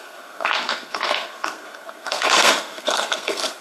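Cardboard advent-calendar door being pushed in and torn open along its perforation: a few short crunching, crinkling bursts, the loudest about two and a half seconds in.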